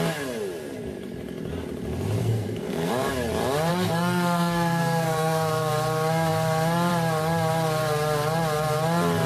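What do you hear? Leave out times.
Two-stroke chainsaw cutting through a sonokeling (Indian rosewood) limb high in the tree.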